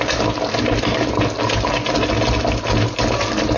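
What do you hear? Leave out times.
Blended-tomato stew cooking in oil in a pot, bubbling steadily with many small pops.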